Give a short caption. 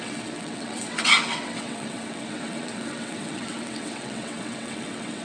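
Potato fries deep-frying in hot oil in a karahi: a steady sizzle over a low hum.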